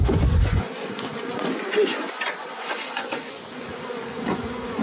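Swarm of Western honey bees buzzing in a steady hum around hives opened to combine two small colonies. There is a brief low thud at the start and a few light knocks.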